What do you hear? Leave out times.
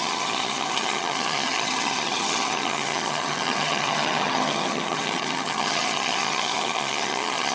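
West Bend Poppery hot-air popcorn popper running as a coffee roaster.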